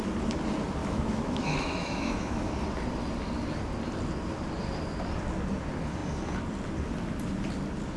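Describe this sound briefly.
Airport terminal ambience heard while walking: a steady low hum with a murmur of distant voices.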